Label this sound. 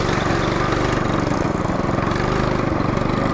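minibike engine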